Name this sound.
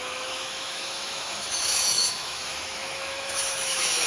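angle grinder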